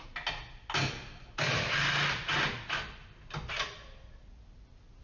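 Metal clicks and knocks of a tool working on a 10 mm bolt that holds a Renault Twizy's traction battery charging unit, with a louder noisy burst about one and a half seconds in that lasts about a second, then a few more knocks.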